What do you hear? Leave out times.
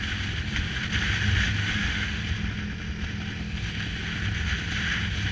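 Cruiser motorcycle engine running while riding downhill, its note stepping and gliding up and down several times as the revs change.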